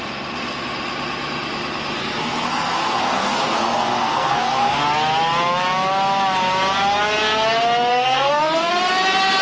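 Lifted Ford Super Duty pickup doing a burnout: the engine revs up hard while the rear tyres spin on asphalt. It makes a rising, wavering whine that climbs over several seconds and starts to drop near the end.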